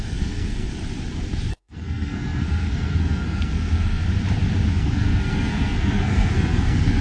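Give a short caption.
Steady outdoor city-street ambience with a low rumble underneath.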